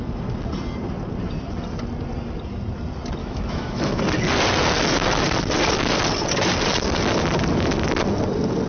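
A car's road noise heard from inside on a snowy road. About three and a half seconds in, it breaks into a loud rush of snow spraying over the car, with many sharp crackling hits, as the car ploughs off the road into deep snow and brush. This lasts about four seconds and then dies away.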